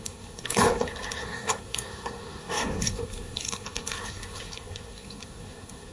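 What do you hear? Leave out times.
Hands handling a plastic slime tub.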